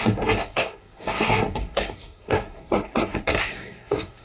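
Scissor blades scraping round the edge of a freshly drilled hole in a plastic water tank, trimming off the burr: a run of sharp clicks and knocks with short scraping strokes.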